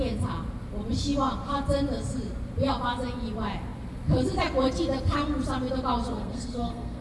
Zhongzheng, Taipei City, Taiwan - Speech
Antinuclear, Next to the protesters in the Legislative Yuan, Zoom H4n+ Soundman OKM II
台北市 (Taipei City), 中華民國